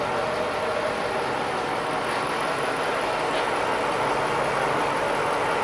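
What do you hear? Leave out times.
2007 Dodge Charger SRT-8's 6.1-litre Hemi V8 idling steadily, heard from over the open engine bay, with an Airaid throttle body spacer fitted to its intake.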